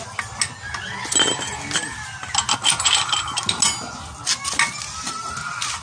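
Steel socket and wrench clinking against the clutch bell nut of a Kymco scooter's CVT as the nut is tightened by hand: a run of sharp metallic clicks and clinks from about a half to four and a half seconds in.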